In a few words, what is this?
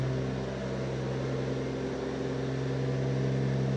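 dump truck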